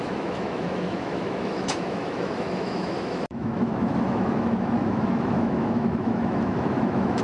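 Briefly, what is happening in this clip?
Steady cabin noise of an Airbus A380 in cruise: a loud rush of airflow and engine drone with a low hum.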